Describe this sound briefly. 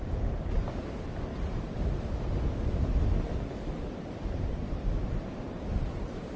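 Storm surf and strong wind over a rough sea, a steady rushing noise.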